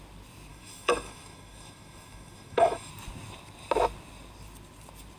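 Metal knitting needles clicking against each other three times, a second or more apart, while purl stitches are worked.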